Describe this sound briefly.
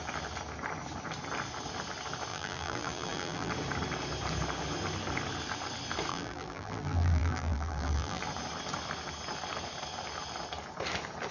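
Pangasius catfish curry broth boiling in a wok: a steady, dense bubbling with a fine crackle.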